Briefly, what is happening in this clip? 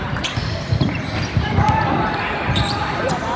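Basketball game in a large indoor gym: the ball bouncing on the hardwood floor amid the chatter and shouts of players and spectators.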